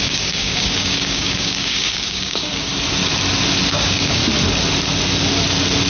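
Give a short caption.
Char kway teow stir-frying in a large wok: a metal spatula scrapes and clanks rapidly against the wok over hot, sizzling oil.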